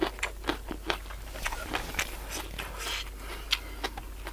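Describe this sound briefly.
A person chewing and crunching food close to the microphone: raw vegetables with rice and beef tongue, giving many small crisp crunches and clicks. A steady low hum runs underneath.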